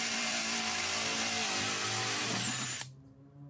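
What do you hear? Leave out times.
Cordless drill boring through a metal square tube.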